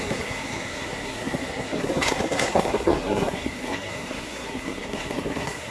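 Homemade electric go-kart with Flipsky brushless motors rolling over a rough road, its frame rattling and knocking, with a steady high whine from the electric drive. The rattling gets louder about two to three and a half seconds in.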